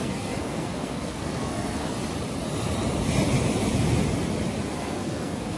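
Sea surf breaking and washing up a sandy beach, swelling louder about three and a half seconds in as a wave comes in.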